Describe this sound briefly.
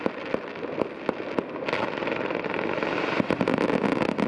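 Fireworks display.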